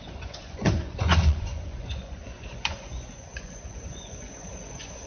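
Handling knocks: a dull knock about a second in, then a heavier rubbing thump, and a few light clicks later. A faint steady high whine runs underneath.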